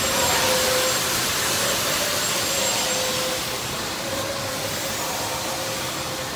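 Stick-welding arc burning while a pad eye is welded onto a steel beam: a loud, steady hiss that sets in at once and eases a little about three and a half seconds in.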